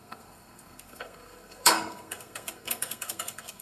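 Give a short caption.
Metal clicks and taps of a wrench working the nut on a car battery terminal while a wire's ring terminal is fitted.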